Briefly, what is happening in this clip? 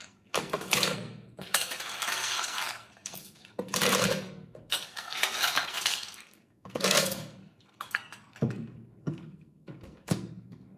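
Ice cubes clinking and rattling as a metal scoop digs them out of a glass bowl and tips them into a plastic blender jar, in a series of irregular bursts.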